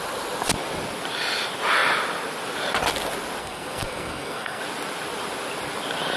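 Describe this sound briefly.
Small hooked hampala barb thrashing at the water surface on a topwater lure.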